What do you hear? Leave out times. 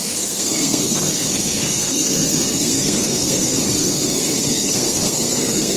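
Steady loud hiss over a low rumble of workshop noise.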